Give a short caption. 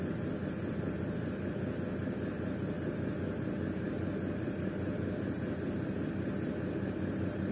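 Mercedes-Benz Actros log truck's diesel engine running steadily as the loaded truck drives toward the listener.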